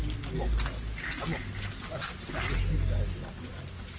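Indistinct voices of people talking in the background over a low rumble on the microphone, with a sharp click a little past the middle.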